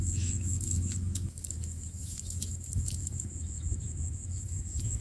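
Soft scattered clicks and rustles of a cast net being picked through by hand, with shells and small fish clicking as they are worked out of the mesh. Under it run a steady high-pitched tone and a low rumble that drops away about one and a half seconds in.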